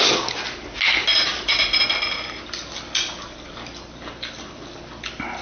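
Cutlery against dishes during a meal. A scrape comes at the start, then a sharp clink about half a second in that rings briefly, followed by a few lighter clinks.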